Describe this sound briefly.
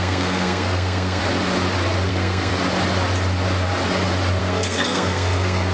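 Steady low mechanical hum with an even rushing noise beneath it, the running background of a street-food kitchen.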